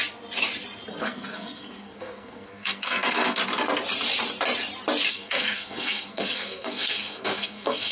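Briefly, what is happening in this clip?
A spoon stirring and scraping dry rice and moong dal around a pan as they are dry-roasted to take away the raw smell.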